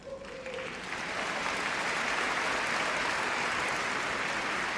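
Arena audience applauding, swelling over the first second and then holding steady.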